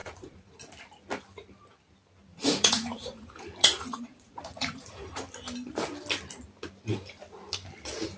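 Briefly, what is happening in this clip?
Close-up eating sounds of people eating by hand.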